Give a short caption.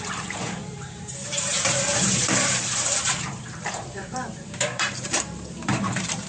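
Dishes being washed in a stainless steel sink: pots, a wok and utensils knocking and clinking against the metal.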